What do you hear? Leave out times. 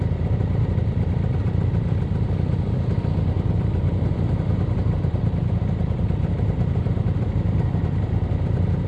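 Yamaha SS motorcycle engine running steadily while riding, with a constant low rumble of engine and road noise.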